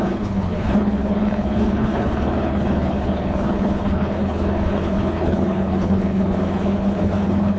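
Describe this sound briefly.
Air-cooled Volkswagen flat-four engine of a Baja Bug running steadily under load, heard from inside the cabin.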